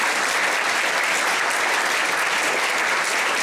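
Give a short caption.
Audience and singers applauding together: many hands clapping at a steady level.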